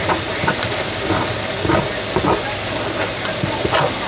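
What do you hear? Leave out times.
Metal spoon stirring thick white soap paste in a plastic measuring jug, giving irregular clicks and scrapes as it knocks against the jug's sides and bottom, over a low steady hiss.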